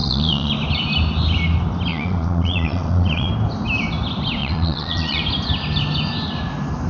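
A songbird singing long runs of quick, short chirping notes, dying away near the end, over a low steady hum and outdoor background noise.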